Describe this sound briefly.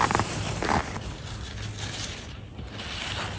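Ski edges carving and scraping over groomed snow as a young racer makes giant slalom turns close by.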